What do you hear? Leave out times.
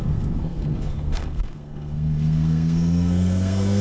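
Turbocharged four-cylinder engine of a tuned four-wheel-drive Mk5 Golf GTI under hard acceleration, heard from inside the cabin.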